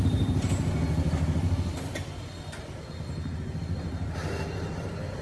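A motor vehicle's engine running with a fast, even low throb. It is loud for about two seconds, then drops to a quieter rumble. A few light clicks come just after it drops.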